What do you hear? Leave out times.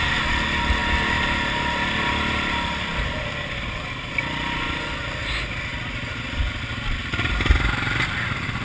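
Off-road motorcycle engine running at low revs while the bike rolls over loose rock.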